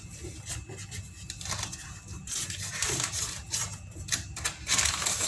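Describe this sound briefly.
Wax paper crinkling and rustling in irregular crackles as hands press pastry dough into a paper-lined baking pan.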